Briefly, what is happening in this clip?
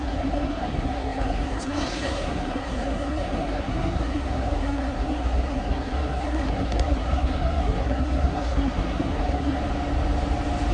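A steady mechanical hum with a constant pitch, broken by a few light clicks and taps.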